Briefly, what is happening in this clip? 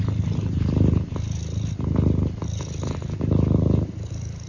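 Domestic cat purring close up: a low rumble that rises and falls in repeated swells while it is being petted.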